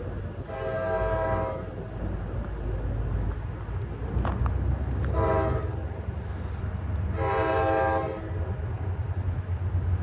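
An approaching diesel locomotive's air horn sounds for a grade crossing: a long blast, a short one, then another long one, each a multi-note chord, over a steady low rumble of the oncoming train.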